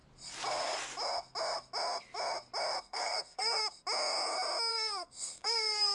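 Rubber screaming-chicken toy squeezed by hand: a quick run of about eight short squawks, then longer wailing screams near the end that sound like a baby crying.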